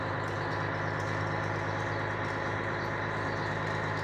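Truck engine running steadily at low speed, heard from inside the cab as the truck rolls along a dirt road.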